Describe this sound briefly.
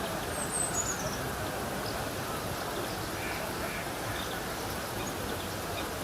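Outdoor ambience.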